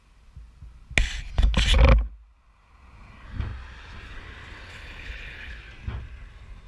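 About half a second in, a loud burst of rustling and knocking close to the microphone lasts about a second. After that a motorcycle rides along steadily under a low rumble and a hiss of wind noise.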